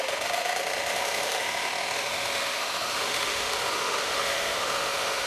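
Small electric fan running close to the microphone, a loud steady motor and blade whir that rises slightly in pitch at first as it comes up to speed, then holds steady.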